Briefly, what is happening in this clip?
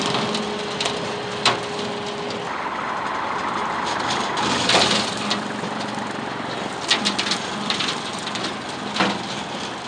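TYM tractor engine running steadily as it works through the fence row, with scattered sharp cracks and knocks.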